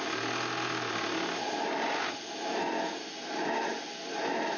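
Single-diaphragm gas regulator of a live-steam model boat's boiler, its membrane doubled, oscillating at its regulating pressure, so the gas feed chuffs like a steam locomotive in a swelling rhythm of a little over one pulse a second from about one and a half seconds in. The chuffing comes not from the engine's pistons but from the regulator hunting, which the owner cannot explain.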